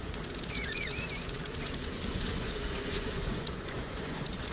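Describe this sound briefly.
Wind on the microphone and water washing along the side of a boat, over a steady low rumble, with several brief louder rushes of noise.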